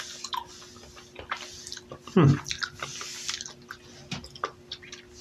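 Close-up chewing and small mouth clicks of a person eating a spoonful of rice and noodles, with a short hummed "hmm" about two and a half seconds in.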